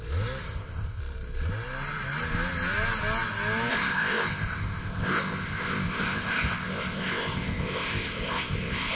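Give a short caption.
Ski-Doo Summit 600R E-TEC snowmobile's two-stroke twin-cylinder engine running under load through deep snow, its pitch rising and falling again and again as the throttle is worked, over a constant hiss.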